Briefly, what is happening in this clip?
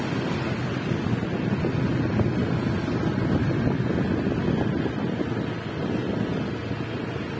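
Wind buffeting the microphone over the steady running of a motor scooter riding along a street.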